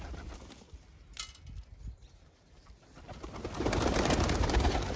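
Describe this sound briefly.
White doves cooing.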